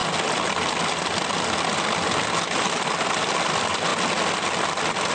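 Steady rain falling on the canvas roof of a circus tent, heard from underneath as an even hiss.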